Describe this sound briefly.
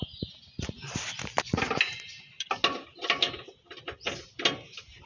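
Hand tools working on the bolts of a Suzuki Carry's lower suspension arm.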